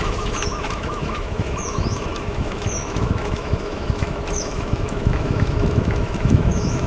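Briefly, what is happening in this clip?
Riding a mountain bike on a paved street: low wind rumble on the microphone and tyre noise, with scattered light rattles and clicks.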